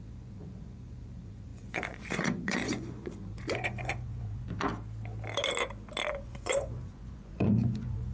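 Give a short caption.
Hard plastic containers and a small glass makeup bottle being handled.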